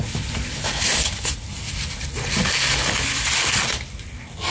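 Fabric dust bag and cardboard packaging rustling and rubbing as they are handled, in a few short bursts with a longer stretch of rustling in the middle.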